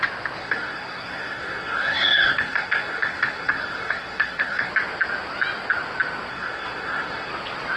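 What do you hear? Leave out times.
Green heron calling.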